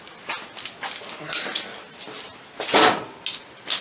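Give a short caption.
Irregular metallic clicks and clinks of hand tools against the engine's cam chain tensioner and bolts, some with a brief ring.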